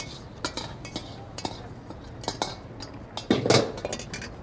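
Metal spatula clanking and scraping against a wok, with irregular clinks of cookware, as a cooked dish is scooped out of the wok. One heavier clank comes a little after three and a half seconds in.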